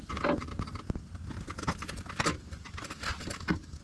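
Scattered light clicks and taps, with one sharp knock a little before the end, as the engine is lowered on a jack back down onto its motor mount.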